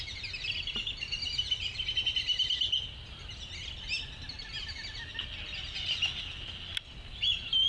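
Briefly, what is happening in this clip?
A flock of black-bellied whistling ducks giving high, squealing whistled calls, many birds calling over one another with hardly a break.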